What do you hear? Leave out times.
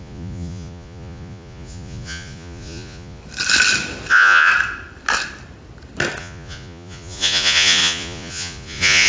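Hands handling small plastic toy containers: a string of sharp clicks and taps as lids are worked open.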